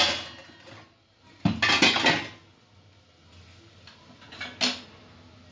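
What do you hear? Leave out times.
A few separate clinks and knocks of metal kitchenware.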